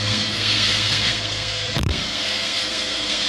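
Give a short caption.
Excavator with a grapple claw unloading scrap metal from a pickup's bed, heard from inside the truck's cab: the machine runs steadily.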